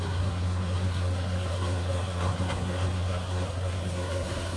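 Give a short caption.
Diesel engines of a Case IH sugarcane harvester and a New Holland 3630 tractor running steadily under load while harvesting cane.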